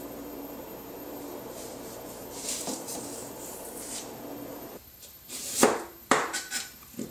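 Chef's knife chopping onion on a plastic cutting board: four or five sharp knocks in the last three seconds, the first the loudest. Before them, a steady low hum with faint handling sounds that stops about four and a half seconds in.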